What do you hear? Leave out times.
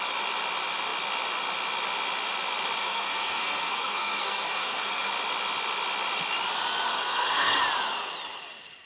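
Corded electric drill running steadily as its twist bit bores through PVC pipe and coupling, a steady motor whine.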